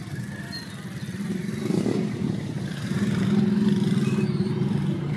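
Small motorcycle engine running through traffic, its note swelling twice as the throttle opens.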